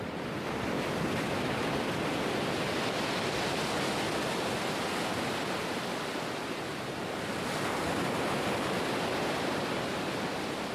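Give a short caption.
Ocean surf breaking on a sandy beach.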